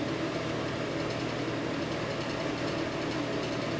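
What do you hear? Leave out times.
Steady mechanical drone with a low hum underneath, as of a fan running in the workshop.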